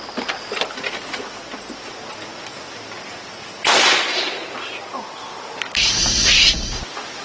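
A potato gun firing once: a sharp bang about three and a half seconds in that dies away over half a second. About two seconds later comes a rougher noise with a low rumble, lasting about a second.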